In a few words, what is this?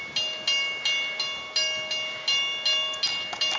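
crossing bell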